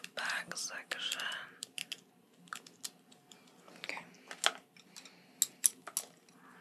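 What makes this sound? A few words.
mouth sounds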